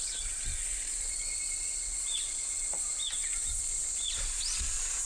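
Outdoor ambience of a steady high-pitched insect drone, with a bird repeatedly giving short arched chirps about once a second. Underneath is a low rumble, and there is one sharp click near the end.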